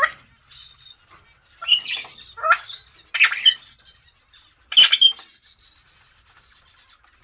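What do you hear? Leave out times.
Caged rose-ringed (Indian ringneck) parakeets calling.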